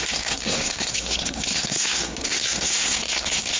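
Foil wrapper of a 2014 Select football card pack crinkling and crumpling in the hands as the pack is opened.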